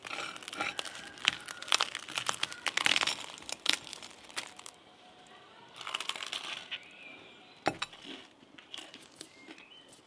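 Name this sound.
crackling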